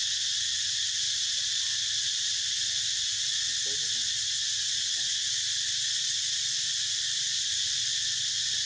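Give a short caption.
Dense chorus of insects making a steady, unbroken high-pitched drone.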